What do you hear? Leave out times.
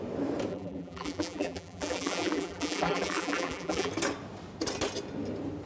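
Eggs being beaten in a bowl.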